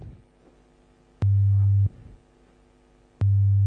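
A pure 100 Hz sine-wave tone, low and steady, played twice, each time for well under a second and starting with a sharp click.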